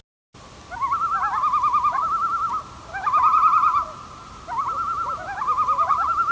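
Bird calls: rapid, quavering trills in several bouts, each warbling up and down quickly, over a faint steady high tone.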